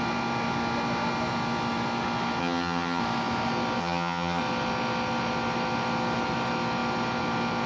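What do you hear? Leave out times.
Air conditioner's compressor and fan motor running steadily during refrigerant charging after a filter drier replacement: a loud, even hum with several steady tones.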